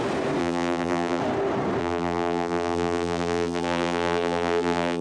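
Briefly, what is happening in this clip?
Several dirt-track race trucks' engines running together on the track, a steady, dense drone.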